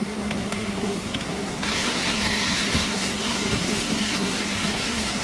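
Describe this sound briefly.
Chopped onion, garlic chives and minced chicken sizzling in oil in a frying pan, over a steady low hum.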